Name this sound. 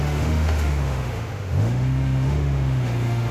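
off-road vehicle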